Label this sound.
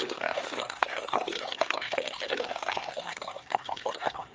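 water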